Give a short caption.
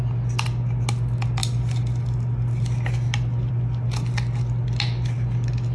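Hands handling a clear plastic slime tub: scattered clicks, taps and scratches as the lid comes off and fingers and nails work the jar, with a few louder knocks, over a steady low hum.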